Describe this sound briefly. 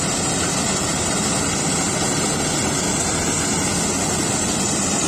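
Kartar 4000 combine harvester running and cutting ripe paddy.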